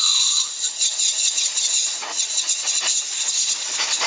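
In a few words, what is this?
air blow gun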